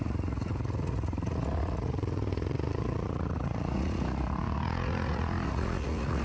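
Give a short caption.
Yamaha YFZ450R quad's single-cylinder four-stroke engine running loud and steady under load on a dirt trail, heard on board the quad.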